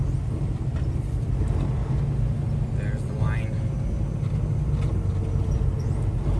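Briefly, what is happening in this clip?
Semi truck's diesel engine heard from inside the cab while driving.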